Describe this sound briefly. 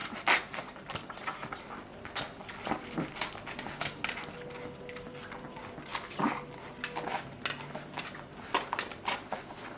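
A black puppy suckling milk from a baby bottle's rubber nipple: irregular wet clicks and smacks of its mouth working the teat, coming in clusters with short lulls between.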